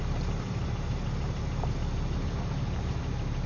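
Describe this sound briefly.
Off-road 4x4 engine running with a steady low rumble while the vehicle crawls up a steep dirt hill.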